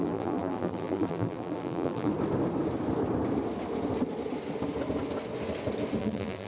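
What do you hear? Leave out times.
Thunder rolling over steady rain.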